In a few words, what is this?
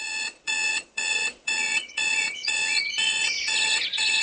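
alarm clock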